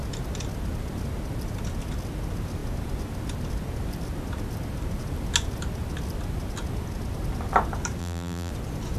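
Small clicks and taps of a bare 3.5-inch hard drive and a metal drive tray being handled, with sharper clicks a little past the middle and a few lighter ones after, over a steady faint hiss.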